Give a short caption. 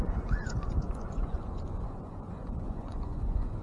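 Water sloshing and splashing against the side of a small skiff.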